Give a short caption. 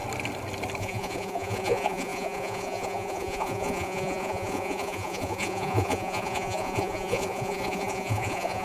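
Underwater ambience: a steady droning hum with one constant tone, with faint bubbling from the divers' scuba exhaust.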